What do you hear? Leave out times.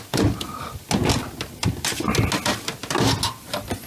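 Plastic inner cover panel of a frost-free freezer being pushed onto its guide legs and tracks: a string of irregular plastic clicks, taps and knocks.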